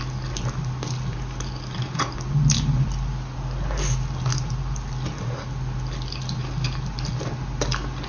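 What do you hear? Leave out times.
Close-miked wet chewing and slurping of spaghetti in tomato sauce, with many small sticky mouth clicks and smacks. A steady low hum runs underneath.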